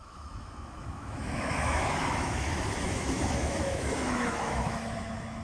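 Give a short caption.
Passenger multiple-unit train passing close at speed under diesel power.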